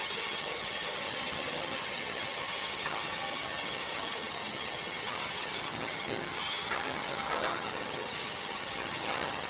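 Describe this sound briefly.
Steady hissing machine noise of a robotic car-body assembly line, with a few faint clicks and knocks scattered through it.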